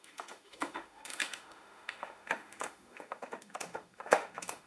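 Hard plastic drawers of a Dog Casino treat puzzle clicking and clattering in an irregular run as a dog works at them, with one louder clack about four seconds in.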